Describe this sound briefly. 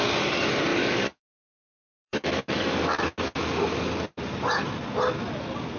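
Steady outdoor street background noise.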